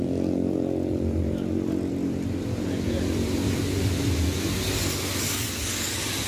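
A truck's diesel engine idling steadily, with a hiss that builds up about halfway through.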